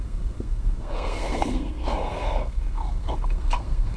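A person eating instant cup noodles: a short slurp at the start, two longer slurps about one and a half to two and a half seconds in, then chewing with quick small wet mouth clicks.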